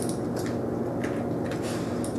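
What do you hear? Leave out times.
American cocker spaniel puppy playing with a cat's hanging pull-string toy.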